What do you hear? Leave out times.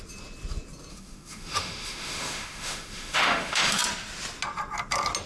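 Small steel parts being handled and fitted: scattered metallic clicks, clinks and rubbing as a bolt, spacer and brake band bracket are put onto a minibike's band brake drum by hand.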